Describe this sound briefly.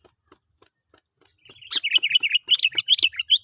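Sooty-headed bulbul lure call.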